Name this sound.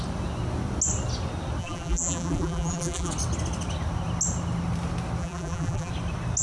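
bird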